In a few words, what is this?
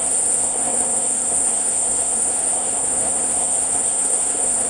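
insects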